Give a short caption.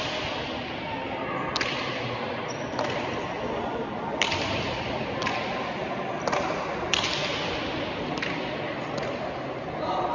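Pelota ball being struck in a hand-pelota rally.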